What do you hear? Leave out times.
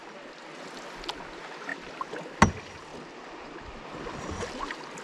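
Canoe paddles dipping and pulling through river water: small splashes and drips over a steady wash of moving water.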